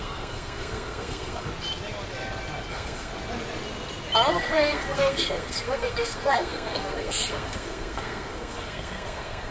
yokohama, train station, ticket machine
At the central train station - the sound of the ticket machines and money coins.
international city scapes - topographic field recordings and social ambiences